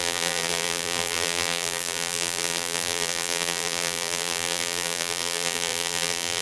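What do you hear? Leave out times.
Chicken breasts and greens sizzling in bubbling sauce in a skillet, a steady crackling hiss.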